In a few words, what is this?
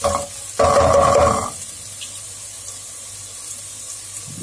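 stirring pan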